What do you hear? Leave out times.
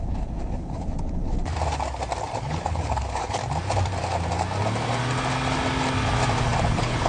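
Many hooves galloping and clattering on pavement, a running herd of deer.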